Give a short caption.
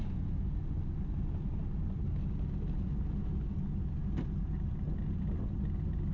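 AT-6 Texan's Pratt & Whitney R-1340 Wasp radial engine running steadily at low power on the ground, a continuous low rumble.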